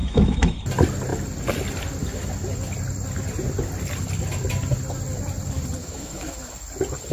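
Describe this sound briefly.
Crickets or similar night insects chirring in a steady, high-pitched drone.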